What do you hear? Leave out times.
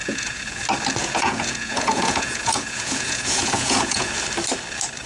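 Brother computerized embroidery machine: a spell of clicks and short mechanical whirs.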